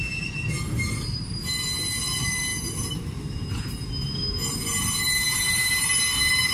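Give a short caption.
Freight train of open steel wagons rolling past on a curve, its wheels squealing on and off in several shifting high-pitched tones over a steady low rumble.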